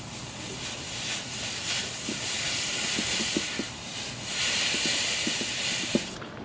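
Wet rag wiped around a freshly soldered copper sweat joint, a steady hiss with light crackles that stops shortly before the end; the rag is cooling the hot joint.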